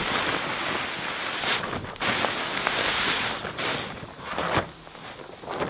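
A white plastic tarp loaded with sand rustling and scraping as it is dragged over the forest floor, then lifted and tipped so the sand slides off. The crackling noise eases off after about five seconds.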